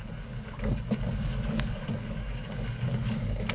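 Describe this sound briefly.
Strong wind buffeting a boat-mounted camera's microphone as a sailing dinghy sails in a 20-25 knot breeze: a heavy, uneven low rumble.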